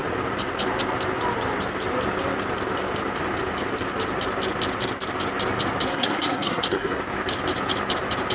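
Paintbrush bristles dabbing and scratching on paper in quick stippling strokes, coming in runs of several sharp taps a second, over a steady low hum.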